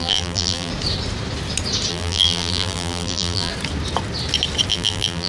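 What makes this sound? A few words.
chopsticks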